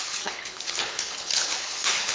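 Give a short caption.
Hands-on handling noise while a thermal-transfer ribbon is loaded into a TSC industrial label printer: irregular clicks and knocks of the cardboard cores going onto the plastic and metal spindles, with rustling of wrapping and the ribbon film.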